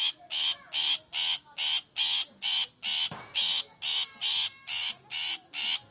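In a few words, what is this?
shrike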